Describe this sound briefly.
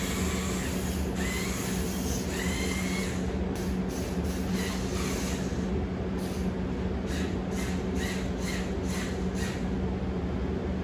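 Small electric motors of a Mould King 13106 brick-built RC forklift whining as it drives and steers.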